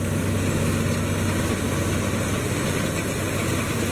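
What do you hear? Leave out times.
Fendt 939 tractor's six-cylinder diesel engine running steadily under load while pulling a seed drill through the soil.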